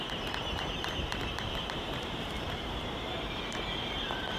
United States Minor Outlying Islands - Laysan albatross dancing ...
Laysan albatross dancing ... Sand Island ... Midway Atoll ... calls and bill clapperings ... open Sony ECM 959 one point stereo mic to Sony Minidisk ... warm ... sunny ... blustery morning ...